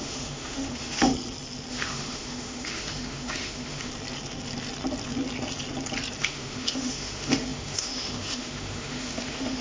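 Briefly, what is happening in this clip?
Creamy pasta sauce simmering in a pan with a steady, faint sizzle, while a silicone spatula stirs and tosses the fettuccine, making scattered soft scrapes and taps against the pan.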